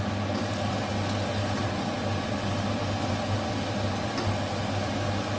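Steady low hum with an even rushing hiss from a kitchen appliance's electric motor running, unchanging throughout.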